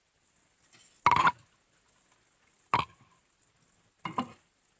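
Saucepan and silicone spatula handled over a stovetop: two sharp knocks about a second and a half apart, then a few softer scrapes near the end as sauce is spooned out of the pan.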